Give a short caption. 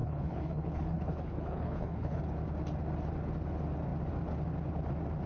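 Steady cabin drone of a Boeing 737-700 in cruise: its CFM56-7B engines and the rush of air, heaviest in the low range.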